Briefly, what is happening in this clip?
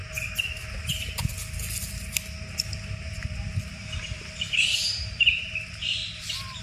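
Outdoor ambience: a steady low rumble with short high chirps scattered through it.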